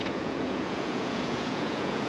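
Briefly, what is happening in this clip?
Ocean surf washing steadily against the shore, a continuous rushing wash with no break.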